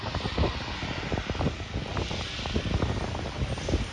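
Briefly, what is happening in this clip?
Aircraft engines running loud at close range: a broad rushing noise full of rapid crackle.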